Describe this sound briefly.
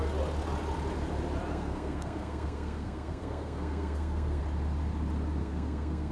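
Steady low rumble of the M8 Greyhound armoured car's six-cylinder engine idling.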